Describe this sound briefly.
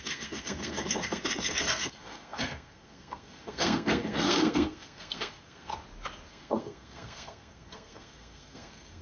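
Dry flour mix being stirred and scraped around a stainless steel mixing bowl.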